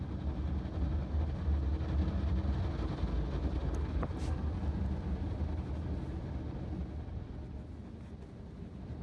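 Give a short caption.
Automatic car wash running, heard from inside the car's cabin: a steady low rumble.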